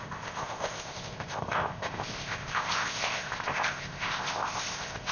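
Sheets of paper rustling and sliding over one another as they are shuffled and moved on a table, in short irregular scratchy bursts.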